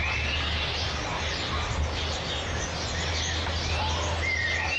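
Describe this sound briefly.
Wild birds chirping and calling, short rising and falling calls over a light background hiss.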